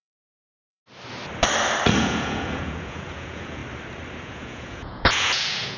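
A steady hiss starting about a second in, broken by three sharp cracks, two close together near the start and one about five seconds in.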